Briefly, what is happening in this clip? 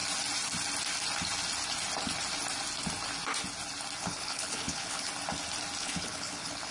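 Chopped onions, green chillies and curry leaves sizzling in hot oil in a thick-bottomed metal pan, stirred with a steel spoon that clicks and scrapes against the pan, as the onions turn golden.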